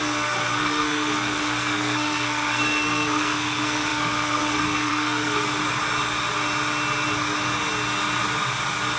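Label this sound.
window cleaning robot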